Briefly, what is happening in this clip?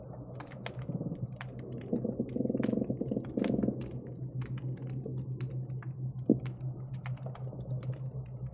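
Croakers calling underwater, picked up by a hydrophone.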